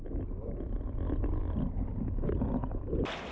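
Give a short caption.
River water sloshing close to the microphone.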